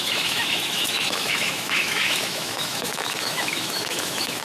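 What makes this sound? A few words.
rain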